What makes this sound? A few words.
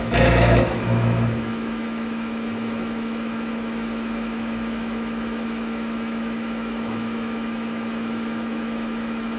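stepper motor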